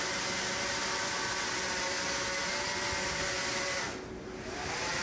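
Quanser 3-DOF helicopter's two propellers, driven by DC motors, running with a steady whirring hum as the controller lowers it to land. About four seconds in the sound drops sharply as the propellers slow, and a faint whine rises and falls.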